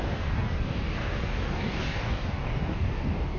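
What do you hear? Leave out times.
Small Gulf surf waves breaking and washing up a sand beach, with wind buffeting the microphone.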